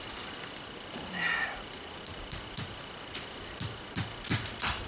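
Hammer tapping a nail to fasten the bottom of a chain-link fence: sharp, light strikes, a few scattered ones from about two seconds in, then a steady run of about three a second.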